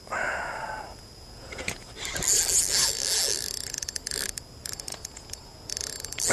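Spinning reel clicking and scraping during a fight with a large carp that keeps pulling drag, with rustling close to the chest-mounted camera. There are scattered sharp clicks, and a louder burst of noise near the end.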